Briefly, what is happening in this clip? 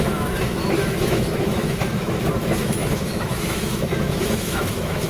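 PeruRail passenger train running along the track, heard from on board: a steady rumble of the wheels on the rails with a few faint clicks.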